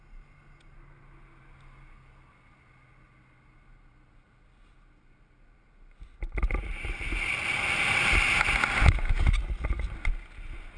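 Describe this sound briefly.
Wind rushing over a helmet-camera microphone during a BASE jump.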